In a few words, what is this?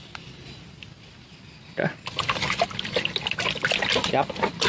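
water splashing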